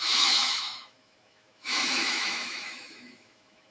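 A man breathing audibly close to the microphone: one short breath lasting under a second, then a longer one of about a second and a half that tails off.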